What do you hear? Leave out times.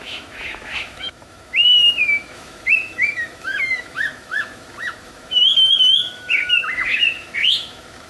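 Chinese hwamei (wambi) singing loudly.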